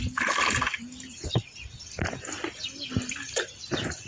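Hands squelching and splashing in wet mud and muddy water, with dripping and scattered sharp wet smacks; the loudest is a single smack about two seconds in.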